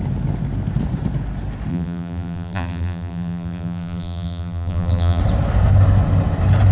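Insects trilling, a steady high continuous chirr, over a low outdoor rumble. A low hum comes in about four and a half seconds in.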